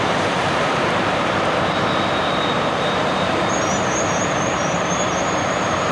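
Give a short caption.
New Holland CR8090 combine harvesting corn, with a T9.450 four-wheel-drive tractor pulling a grain cart alongside: a steady machinery drone.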